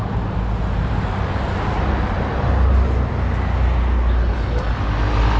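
Steady road traffic noise from cars on a city road, with a heavy low rumble that swells about halfway through and again near the end.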